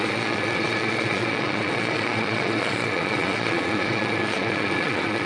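Metal lathe running steadily, a steady whine from its gearing over the motor's hum, as a shop towel is worked along the turning steel shaft.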